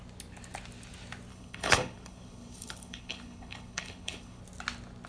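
Light crackles and ticks of a blue silicone mat being pulled away and a cured resin bowl being handled, with one louder rustling knock about one and a half seconds in. A steady low hum runs underneath.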